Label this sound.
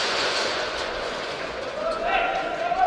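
football kick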